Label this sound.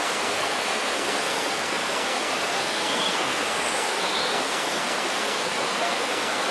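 river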